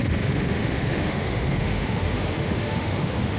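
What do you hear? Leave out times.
Steady rushing noise of a waterfall.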